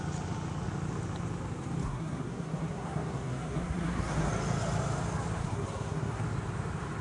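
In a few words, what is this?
motor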